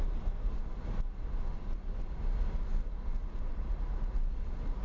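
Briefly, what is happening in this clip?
Steady road and wind noise inside a car cabin at highway speed, a continuous low rumble.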